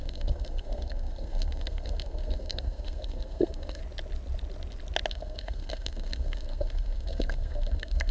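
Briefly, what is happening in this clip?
Underwater reef ambience picked up by a submerged camera: a steady low water rumble with scattered crackling clicks throughout.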